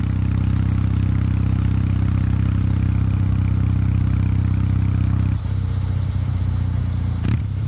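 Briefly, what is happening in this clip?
Kawasaki W800 Street's air-cooled 773 cc parallel-twin running through its stock exhaust while being ridden at low revs, around 2,000 rpm: a steady, deep exhaust note whose tone steps up or down a few times, with a few stretches of added higher rushing noise.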